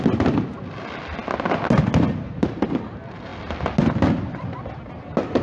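Aerial firework shells bursting overhead: a string of sharp bangs, several in quick pairs, with crackling in between.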